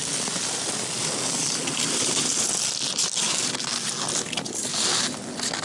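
Crunching, rustling noise of footsteps on snow, loudest about two and a half to three and a half seconds in.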